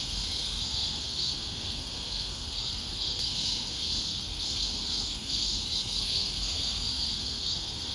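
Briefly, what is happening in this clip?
A steady chorus of night insects, a dense high chirring that swells and eases a few times, over a low rumble.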